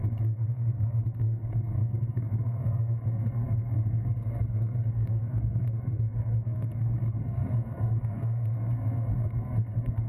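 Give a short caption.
Steady low rumble of wind and road vibration picked up through a handlebar-mounted GoPro's sealed housing as the bicycle rolls along a wet street.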